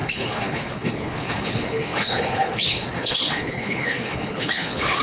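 Lovebirds giving about six short, sharp, high-pitched chirps at irregular intervals, with a couple close together in the middle.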